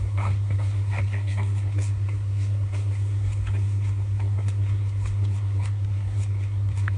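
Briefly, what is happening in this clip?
Three-day-old Labrador retriever puppies squeaking while nursing.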